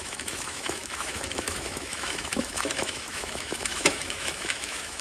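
Footsteps on a gravel path strewn with dry leaves, about two steps a second, with one sharper step about four seconds in.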